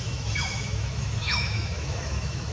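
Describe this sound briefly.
Outdoor ambience in tree canopy.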